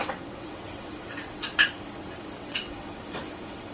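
A handful of light, irregular metallic clicks and taps from hand tools: Torx drivers being handled and tried for size in small screw heads.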